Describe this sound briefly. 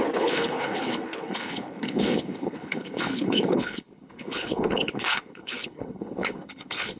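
Wooden pallet boards knocking and clattering against each other and the concrete floor as they are handled: a long irregular string of sharp wooden knocks.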